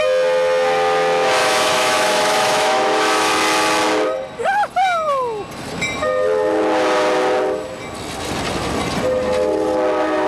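Diesel passenger locomotive's multi-chime air horn sounding at full volume as the train departs, three long blasts of a steady chord. Between the first two blasts, about four seconds in, come two short falling tones.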